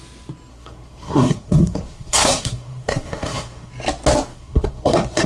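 Trading-card boxes being handled and set down on a table: a series of knocks and scrapes, the loudest a scrape about two seconds in.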